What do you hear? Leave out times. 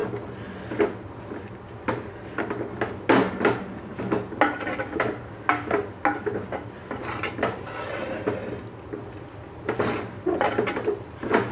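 A spatula scraping and knocking against an earthenware clay pot as a dry mixture of chicken and grated coconut is stirred, in quick irregular scrapes and taps.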